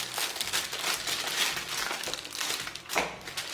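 Plastic delivery mailer bag crinkling and rustling as it is handled, with a sharper, louder crinkle about three seconds in.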